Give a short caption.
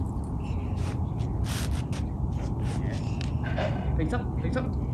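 Light scattered scuffs and taps of sneakers and a soccer ball on concrete over a steady low background rumble, with a few faint voices early on.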